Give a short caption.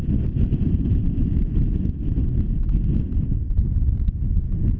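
Strong wind buffeting the camera microphone: a loud, gusting low rumble that never lets up.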